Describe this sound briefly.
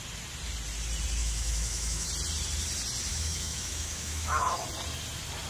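Underwater ambience picked up by a diving camera in its housing: a steady hiss over a low rumble.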